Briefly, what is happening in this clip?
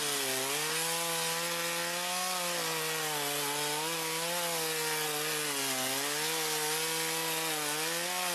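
Two-stroke chainsaw running at full throttle while cutting into a tree trunk.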